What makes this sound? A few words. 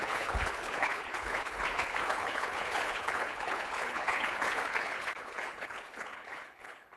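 applause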